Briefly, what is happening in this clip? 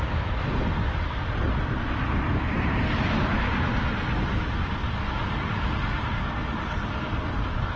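Wind rumbling steadily over a bike-mounted action camera's microphone while riding, with road noise from vehicles swelling and fading past a few times.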